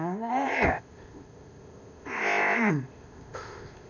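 A man's voice making two drawn-out wordless sounds: the first slides steeply upward in pitch, and the second, about a second later, rises and then falls.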